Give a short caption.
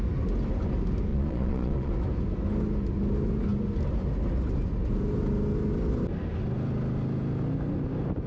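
Off-road 4x4 rally vehicle driven hard over a rough dirt track: the engine runs under load, its pitch rising and falling as the driver accelerates and eases off, over steady road and wind noise.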